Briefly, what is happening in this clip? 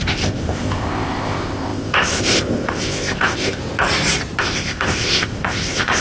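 Chalk writing on a blackboard: a string of short scratching strokes and sharp taps as letters are written.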